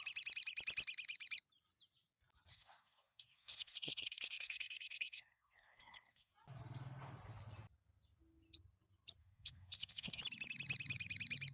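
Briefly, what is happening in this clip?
Male olive-backed sunbird singing.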